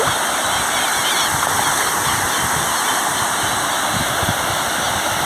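Small rain-fed waterfall and its stream rushing steadily over rock.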